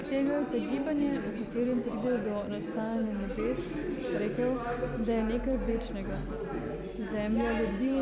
Secret listening to Eurydice, Celje, Slovenia - Public reading 8
sonic fragment from 45m59s till 52m15s
Vzhodna Slovenija, Slovenija